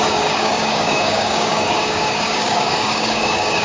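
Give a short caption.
Countertop blender motor running steadily at speed, blending a tomato mix for jollof rice.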